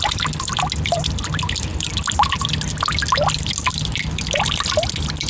Slow trickle of the fountain on a cold morning, watching two men doing Tai Chi exercises in the sun.
Zoom H4n